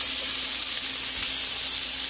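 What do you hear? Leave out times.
Chopped onions and peppers frying in hot bacon fat in a pan: a steady sizzle.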